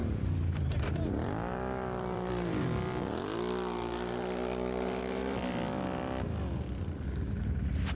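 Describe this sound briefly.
ATV engines revving hard through deep, soft snow, the pitch climbing and falling in several long surges as the quads work to keep moving.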